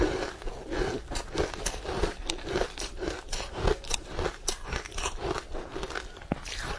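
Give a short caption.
Close-miked chewing and crunching of a crumbly green powdery food, with fingers scraping and breaking chunks off the packed mass in a plastic tub; dense, irregular crackly crunches throughout.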